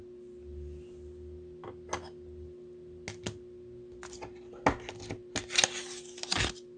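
Hands handling a plastic magnetic one-touch card holder, making scattered light clicks and rustles, busiest about four and a half to six and a half seconds in, over a faint steady hum.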